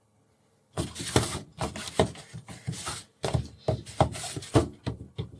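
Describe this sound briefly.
A fork pressing and spreading soft bread dough flat on a paper plate: a run of quick taps, thunks and scrapes against the plate on the counter, starting after a short silent gap.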